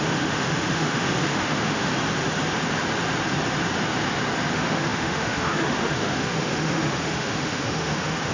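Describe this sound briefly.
Steady cabin noise of a jet airliner on approach: the even rush of engines and airflow heard from a window seat, unchanging in level.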